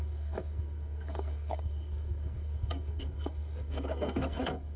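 Plastic clicks and rattles as a Ford Ranger's front turn signal lamp housing and bulb socket are handled, with a busy cluster of clicks and knocks about three and a half to four and a half seconds in, over a steady low hum.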